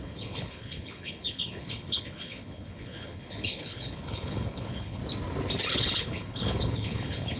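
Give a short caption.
A flock of house sparrows chirping as they feed.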